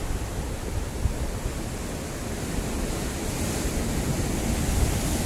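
Surf breaking against a rocky shore: a steady rushing hiss over a low rumble, growing a little louder about halfway through.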